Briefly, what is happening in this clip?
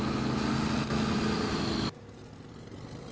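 Airboat's 572 cubic inch big block Chevy V8 and counter-rotating propeller running at speed, the pitch dipping and climbing again.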